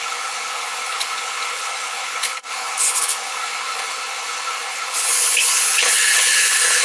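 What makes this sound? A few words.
drill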